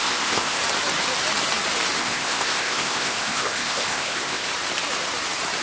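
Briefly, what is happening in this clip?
Steady rain falling on a surface: an even hiss with a few faint scattered drop ticks.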